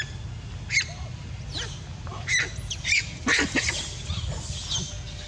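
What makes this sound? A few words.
monkey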